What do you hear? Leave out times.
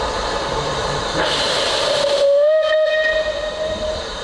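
Rebuilt Bulleid Pacific steam locomotive with steam hissing steadily.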